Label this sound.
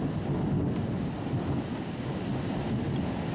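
thunderstorm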